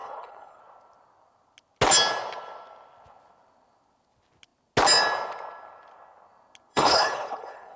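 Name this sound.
pistol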